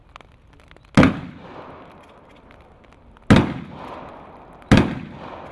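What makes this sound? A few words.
door breaching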